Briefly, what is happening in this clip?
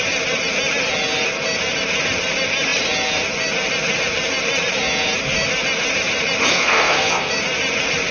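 60 W fiber laser marking machine deep-marking stainless steel: a steady buzzing hiss as the beam ablates the metal.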